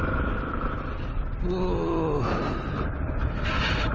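Yamaha Serow's single-cylinder engine running as the motorcycle rides along, heard from the rider's helmet. About two seconds in there is a brief falling tone.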